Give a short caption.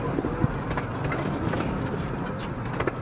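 Miniature railway train running along the track, heard from an open carriage: a steady low rumble with irregular clicks and knocks from the wheels on the rails.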